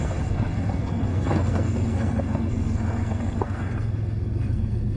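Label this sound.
car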